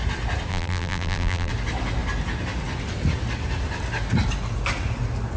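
Small dog panting quickly and steadily with its tongue out, worn out by the heat.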